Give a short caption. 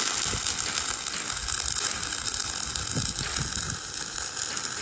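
MIG wire-feed welding arc on steel, welding a new trunnion ball mount into place.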